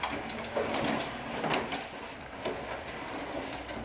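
Electric mobility scooter driving, its motor running with a steady hum, with a few scattered knocks and rattles as it rolls along.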